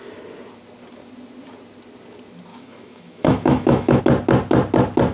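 About ten quick knocks in a row, some five a second, lasting about two seconds: a spatula tapped against the rim of a plastic measuring jug to shake off soap batter.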